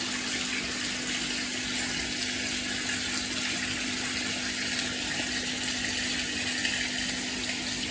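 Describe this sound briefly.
Water running steadily into a fish tank, an even rushing with a steady low hum underneath.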